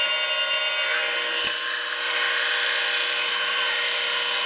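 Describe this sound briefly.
Band saw running.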